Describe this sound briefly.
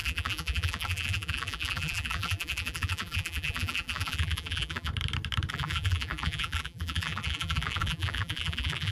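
Fast continuous typing on a Voice65 aluminium-plate mechanical keyboard with HUANO White Blue SE tactile switches and GMK keycaps: a dense stream of keystroke clacks.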